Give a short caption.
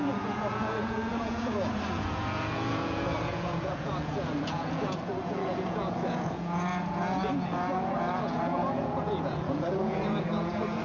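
Several folkrace cars racing together, their engines revving up and down as they accelerate and lift through the heat.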